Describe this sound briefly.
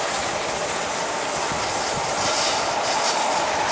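Passenger train running on the rails.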